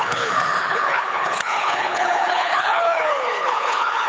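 Spectators shouting and calling out in an echoing gym during a basketball game, with a basketball bouncing on the hardwood court.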